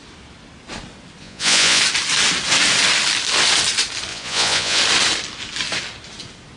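Thin plastic bag crinkling and rustling as it is handled to get clothes out. It starts suddenly a little under one and a half seconds in and stops about a second before the end.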